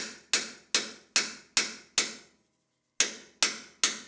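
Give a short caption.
Hammer striking a punch against the rusted steel outer shell of a control arm bushing to collapse it out of the arm.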